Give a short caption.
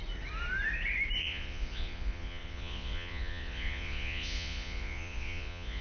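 Several wild birds singing and calling in short chirps, with two brief, very high trills, over a steady low rumble.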